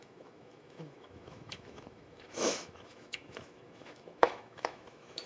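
A person chewing food close to the microphone, with a few sharp crunchy clicks in the second half and a short, louder rush of noise about two and a half seconds in.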